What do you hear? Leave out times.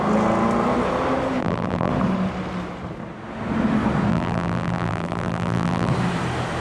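Lamborghini Urus twin-turbo V8 accelerating, its pitch rising in repeated pulls.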